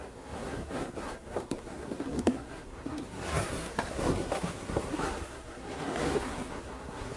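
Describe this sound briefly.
Handling noise as hands work at a small window frame: jacket fabric rustling, with light taps and scrapes.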